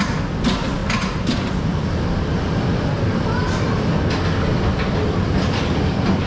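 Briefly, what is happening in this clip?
Kumba, a Bolliger & Mabillard steel roller coaster, heard from its back row as the train rolls out of the station and climbs the chain lift hill: a steady mechanical rattle with many sharp clicks.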